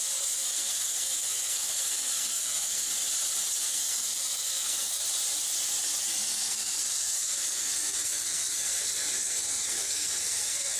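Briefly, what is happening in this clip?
A 24 by 16 heavy-duty hammer mill running steadily as it bashes shotgun shells apart against a half-inch slotted screen. It makes a loud, even, hiss-like noise with no breaks.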